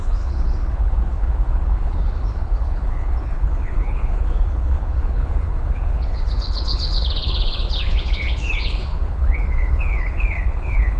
cologne, merheim, merheimer heide, forrest and plane
soundmap nrw: social ambiences/ listen to the people in & outdoor topographic field recordings